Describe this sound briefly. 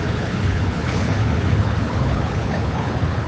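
Steady city road traffic: a continuous low rumble of passing cars.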